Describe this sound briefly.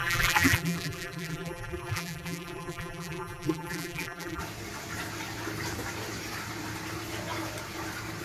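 Haier top-load automatic washing machine emptying.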